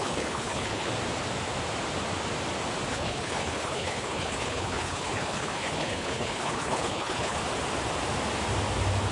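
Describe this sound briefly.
Steady rush of water pouring over a concrete spillway.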